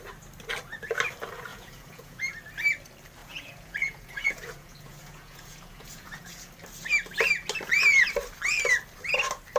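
A flock of young geese and muscovy ducklings peeping at a feeding trough: many short, arched calls, scattered at first and thickest about six and a half to nine and a half seconds in, with short clicks among them.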